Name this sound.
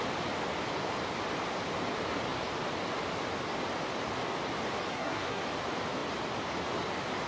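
waterfall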